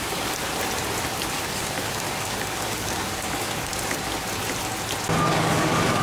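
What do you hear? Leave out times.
Steady rain with light pattering drops over several short outdoor shots.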